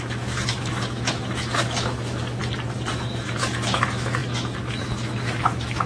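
A litter of standard poodle puppies lapping and smacking at puppy food liquefied with goat's milk in a metal feeding pan: a steady scatter of small, irregular wet clicks, over a low steady hum.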